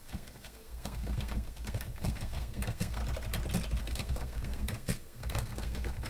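Computer keyboard typing: a quick run of keystroke clicks, with a short lull just after the start, over a steady low hum.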